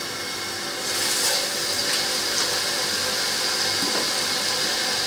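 Minced-meat kababs on bamboo skewers sizzling in a lightly oiled non-stick pan over low heat. The steady hiss swells about half a second in as another skewer is laid in the pan.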